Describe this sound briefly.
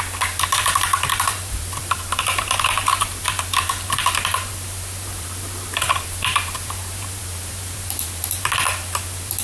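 Typing on a computer keyboard: bursts of rapid keystrokes with short pauses between them, over a steady low hum.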